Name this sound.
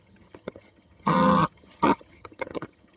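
desoldering pump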